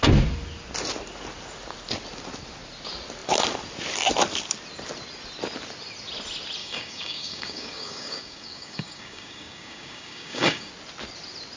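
Irregular thumps and knocks of camping gear being unloaded and set down, loudest about a quarter-second in, with a cluster of knocks around four seconds in and another thump near the end. Faint high chirping runs between them.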